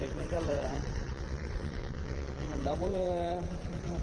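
Engine of a motorised crop sprayer running steadily at constant speed while spray is being misted, with a man's voice speaking briefly over it twice.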